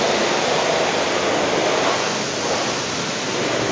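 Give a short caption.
Steady rushing background noise of a large industrial workshop shed, with no clear single source.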